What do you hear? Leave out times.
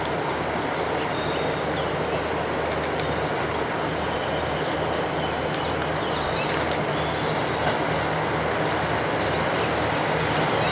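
Distant diesel train engine drone, a low steady hum that slowly grows louder as the train approaches. Short repeated bird chirps and a steady high-pitched whine run over it.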